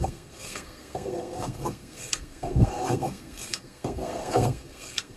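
A metal hand plane pushed on its side along a shooting board, shaving the edge of a thin strip of flamed ash. About five separate passes, each a short scraping cut.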